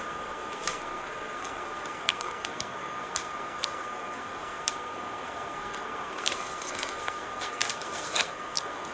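Steady hiss of a phone microphone's room tone with a faint constant high-pitched tone, broken by scattered small clicks.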